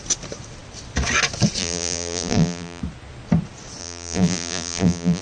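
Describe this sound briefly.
Scattered light clicks, taps and scraping of a trading card and a rigid clear plastic card holder (toploader) being handled with gloved hands, as the card is slid into the holder.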